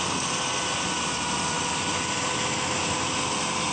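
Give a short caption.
Tracked stump grinder running hard, its engine and spinning cutting wheel grinding into a stump with a steady whine over dense mechanical noise.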